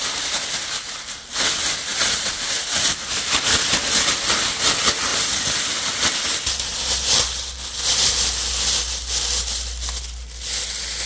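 Thin plastic bag crinkling and rustling as it is shaken hard with eel bones and pancake batter mix inside, coating the bones in the powder. Near the end the coated bones are tipped out of the bag onto a steel tray.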